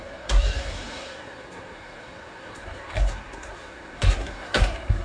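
Computer keyboard keystrokes, a few scattered clicks about half a second in and a quick cluster in the second half, over a faint steady hum.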